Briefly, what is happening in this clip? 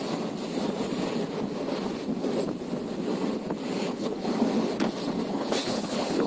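Passenger train running at speed, heard from a coach window: a steady rumble and rattle of the coach and wheels on the rails, with a few scattered clicks.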